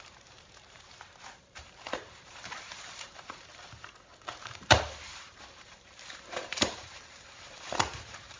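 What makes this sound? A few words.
packaging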